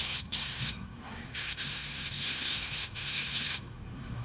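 Brake cleaner spraying in bursts from an aerosol can onto a car's bare front wheel hub. There is about a second of spray with a brief break in it, a short pause, then a longer burst of about two seconds that stops near the end.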